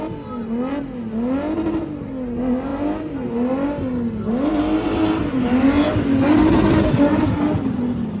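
A spinning car's engine revving up and down over and over, about once every two-thirds of a second, as the car spins on the pad. It grows louder with a hiss of tyre noise from about four and a half seconds in and eases off near the end.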